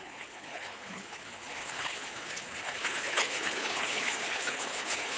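Cooking oil sizzling in a frying pan: a steady hiss with scattered small pops, growing louder about two and a half seconds in.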